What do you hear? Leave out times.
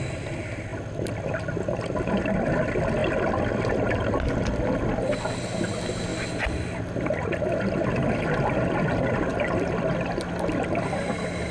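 Scuba diver breathing underwater through a regulator.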